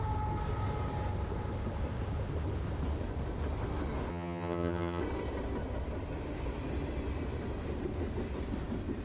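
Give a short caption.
CSX freight train led by GE diesel locomotives approaching and passing at about 36 mph.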